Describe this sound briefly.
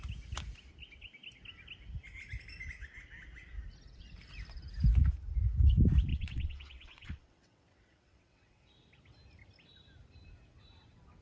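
Birds chirping and calling outdoors.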